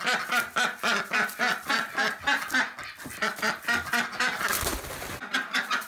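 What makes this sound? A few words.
duck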